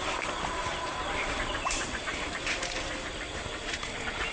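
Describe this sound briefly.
Steady high-pitched insect buzz with footsteps rustling through grass and dry cut stalks.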